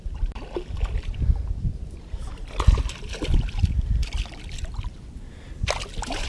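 Shallow marsh water sloshing and splashing as a hooked fish thrashes at the surface close to a wading angler, with a sharper splash about six seconds in.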